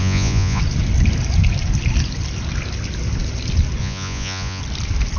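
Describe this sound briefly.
Rainwater trickling and dribbling off layered rock ledges in thin streams, splashing into a shallow pool below, over a low steady rumble.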